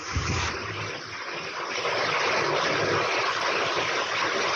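Electric room fan running: a steady rushing hiss of moving air that swells a little over the first two seconds, then holds even.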